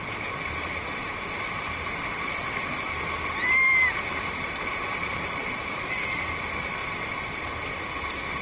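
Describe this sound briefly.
Steady rush of river whitewater pouring over a ledge into a standing wave.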